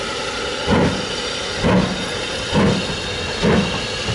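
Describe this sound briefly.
Steam locomotive exhaust: first a BR Standard Class 4 4-6-0 working hard.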